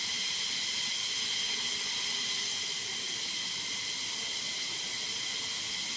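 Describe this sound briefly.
F-15E Strike Eagle jet engines running on the ground: a loud, steady rushing hiss with several high, steady whining tones.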